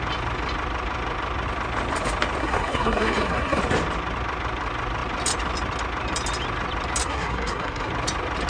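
Steady engine idling with a low rumble and a faint thin whine. From about five seconds in, a run of small sharp clicks as a pin is pushed into the toy tractor's hitch.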